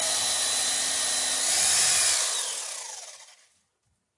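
Corded electric drill running under load, boring a hole through a wooden plank into the boat's bottom for a nail. The motor slows and winds down, stopping about three and a half seconds in.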